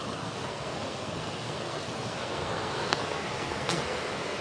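Floodwater rushing steadily through the breach of a burst earthen dam, a continuous churning of fast, turbulent water.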